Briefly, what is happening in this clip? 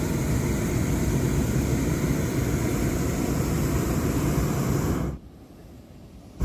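Hot air balloon's propane burner firing with a loud, steady roar.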